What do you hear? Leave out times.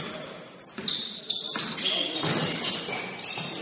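Basketball game on a gym court: the ball bounces on the hardwood several times, with short high squeaks and players' voices in the background of a large hall.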